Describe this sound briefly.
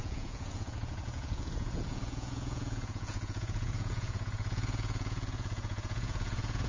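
Motorcycle engine running steadily under way, heard from on the rider's own bike.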